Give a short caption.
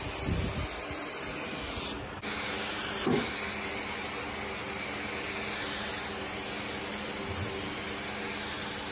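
Aerosol can of 3M spray adhesive hissing in long, steady sprays, with a few short breaks.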